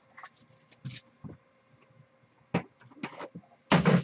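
Cardboard trading-card box and foil card packs being handled, with scattered short rustles and clicks. Near the end comes a louder clatter as the packs are tipped out onto the table.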